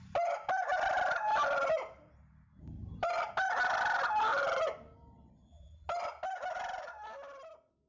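Ayam Bangkok rooster crowing three times, each crow about a second and a half long, a few seconds apart.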